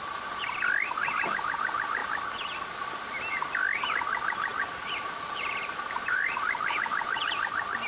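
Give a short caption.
Dusk chorus of caatinga insects: steady, high-pitched cricket-like trilling at two pitches, with short pulsed chirps.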